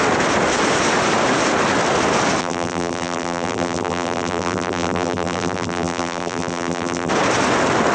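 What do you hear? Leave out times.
Steady rush of wind on the microphone of a camera mounted on a moving motorcycle, with the ride's engine and road noise blended into it.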